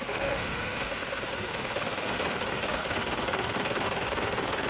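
Mitsubishi Canter 136 PS four-cylinder diesel engine running steadily just after starting, with a fast, even diesel clatter. It has been freshly started after an oil change and a new fuel filter.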